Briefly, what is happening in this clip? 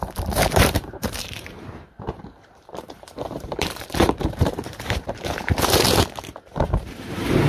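Plastic Blu-ray cases being handled up close.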